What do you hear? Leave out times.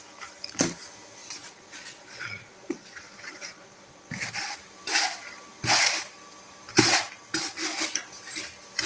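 Metal spoon scraping rice out of a styrofoam takeaway box and clinking against glass plates, in irregular clicks and scrapes.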